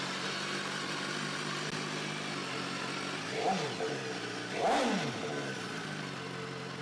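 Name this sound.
motorcycle engine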